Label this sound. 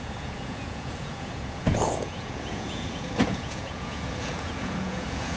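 boat motor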